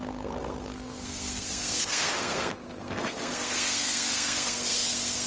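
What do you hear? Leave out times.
Honda XR650L's single-cylinder four-stroke engine running at a steady cruise on the road, under heavy wind noise on the microphone.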